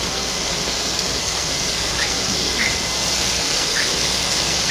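Steady hiss of background noise on the recording, with a few faint short chirps spaced about a second apart.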